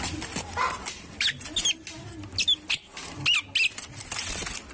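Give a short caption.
Caged Javan myna calling.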